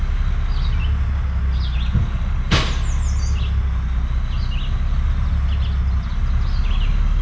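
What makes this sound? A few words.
dump truck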